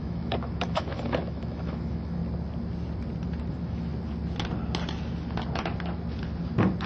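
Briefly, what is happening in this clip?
Marker scratching and tapping on a whiteboard in short strokes.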